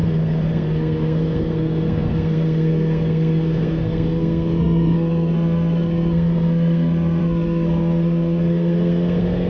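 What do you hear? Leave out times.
Car engine running at high, steady revs under way on the track.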